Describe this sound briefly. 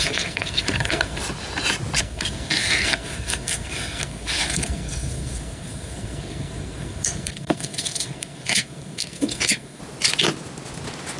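Hand-stitching a leather grip onto a steel needle-nose pliers handle: scattered light clicks and taps of needle, thread and metal.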